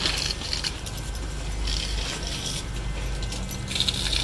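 Wet clothes being squeezed and sloshed by hand in soapy water in a plastic washtub, in three short splashy bursts.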